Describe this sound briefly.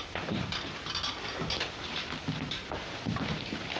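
Irregular light clinks and taps of dishes and cutlery.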